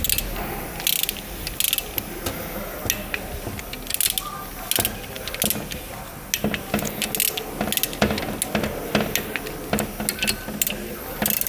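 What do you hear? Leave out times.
Ratcheting torque wrench clicking in short runs as the main bearing bolts in the crankshaft bedplate of a Kia G4NA engine are tightened, at the first stage of 20 N·m.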